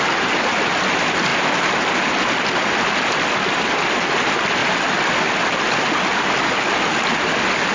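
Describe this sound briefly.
Shallow rocky stream rushing over stones in small rapids: a steady, even water rush.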